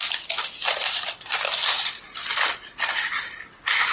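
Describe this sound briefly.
Scissors snipping slits around the edge of a circle of baking paper: runs of quick, crisp cuts with short pauses between them.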